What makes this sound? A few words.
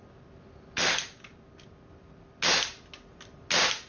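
air pistol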